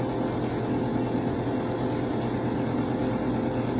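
Steady low mechanical hum, like a household machine running, with a few faint ticks.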